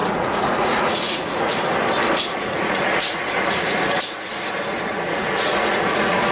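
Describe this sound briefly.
A single sabre being swung through a kung fu form: the blade swishing and its large cloth flag flapping and snapping, with many sharp cracks and scuffs from quick footwork on asphalt.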